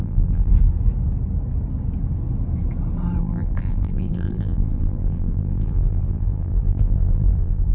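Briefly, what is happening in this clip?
Steady low road and engine rumble heard inside the cabin of a moving car, with a few brief murmurs of voices.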